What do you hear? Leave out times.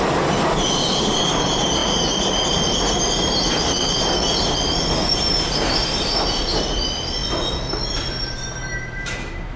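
A New York subway B train pulling into an underground station.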